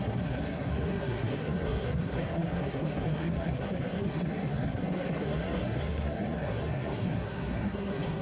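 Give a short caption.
Loaded tank cars of a freight oil train rolling past at steady speed: a continuous rumble and clatter of steel wheels on rail joints.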